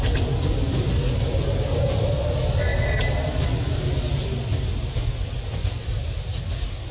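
Steady low rumble, with a few faint clicks and a brief high chirp a little over two and a half seconds in.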